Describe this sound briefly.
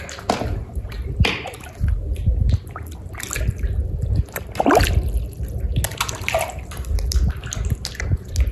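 Goldfish taking floating bread at the water's surface: irregular small plops, drips and slurps of water.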